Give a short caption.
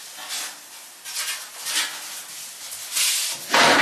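Rusty steel scooter frame parts and a T-handle wrench knocking, clanking and scraping on a workbench as they are picked up and shifted.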